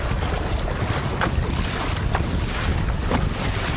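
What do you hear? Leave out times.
Wind buffeting the microphone over the rush of a fast, choppy river riffle, with scattered splashes of water against the canoe.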